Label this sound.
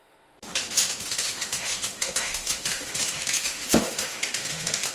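dog eating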